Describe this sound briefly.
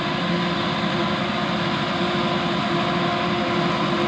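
John Deere 4455 tractor's 466 cubic inch six-cylinder diesel working under load, driving a 3975 forage harvester chopping standing corn: a loud, steady machine drone.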